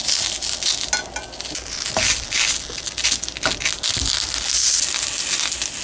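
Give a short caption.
Chinese eggplant planks frying in hot oil in a stainless steel pan.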